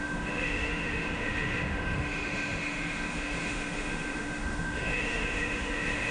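A steady rumbling drone with several held hum tones. A higher, whistling pair of tones swells in twice, each time for a second or two.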